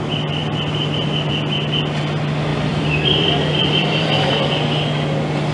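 Outdoor street ambience: a steady low hum, like distant traffic or an engine, under a rapid high-pitched chirping that repeats about five times a second, breaks off for about a second midway, then resumes with a short upward slide.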